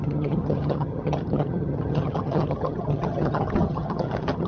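Lake water lapping against a small boat's hull while a trotline is hauled in hand over hand, with scattered light knocks and rubbing of the line and gloves against the boat's edge.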